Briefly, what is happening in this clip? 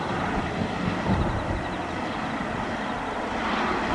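Distant, steady drone of a Cessna 172R's four-cylinder Lycoming piston engine as the light aircraft descends on landing approach, with wind rumbling on the microphone.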